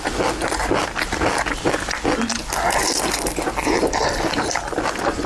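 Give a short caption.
Close-up eating sounds: biting into and chewing pan-fried dumplings, with a constant run of small, irregular wet mouth clicks.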